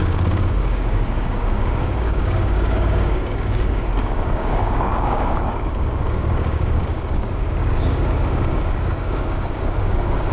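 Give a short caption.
Honda NC750X motorcycle's parallel-twin engine running at low speed in city traffic, with a steady low rumble under road and traffic noise.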